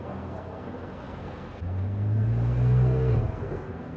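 Street traffic noise with a car engine accelerating past. Its low tone starts about two seconds in, rises a little in pitch and fades out about a second and a half later.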